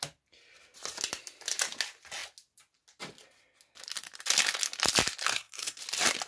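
Foil Pokémon booster pack wrapper crinkling and tearing as it is ripped open by hand, in irregular bursts that get louder and denser over the last couple of seconds.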